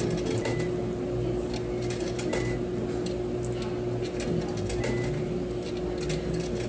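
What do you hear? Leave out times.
Steady machine hum of a laundromat, with one held tone, under scattered clicks and rustles of clothes being loaded into a washing machine and a plastic laundry basket being handled.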